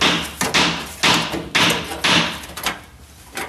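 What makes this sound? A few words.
metalworking tools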